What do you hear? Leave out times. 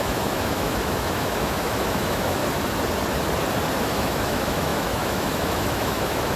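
River rapids: water rushing and churning over and around boulders in a steady, unbroken rush.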